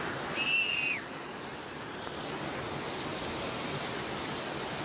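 Waterfall in spate after heavy rain, muddy water rushing steadily over rocks. About a second in, a brief high whistle-like call sounds over the water.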